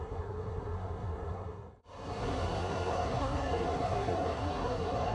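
SRT QSY-class diesel-electric locomotive standing and idling, a steady low engine throb under a steady whine. The sound cuts out for an instant about two seconds in and comes back louder.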